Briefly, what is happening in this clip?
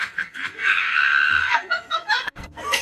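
Person laughing in quick repeated snickers.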